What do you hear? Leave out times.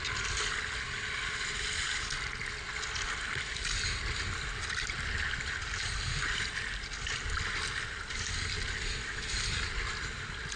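Racing kayak being paddled: the double-bladed paddle dipping and splashing water on alternate sides and water washing along the hull, with a low rumble of wind on the helmet camera's microphone.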